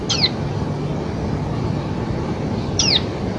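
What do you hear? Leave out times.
Tailorbird fledgling calling.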